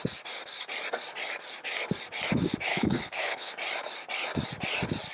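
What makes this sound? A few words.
sandpaper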